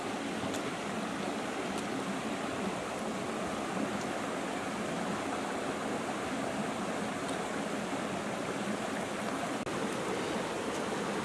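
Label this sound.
stream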